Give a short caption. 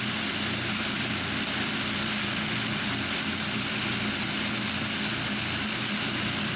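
Avro Lancaster bomber's four Merlin V12 engines running together on the ground, propellers turning.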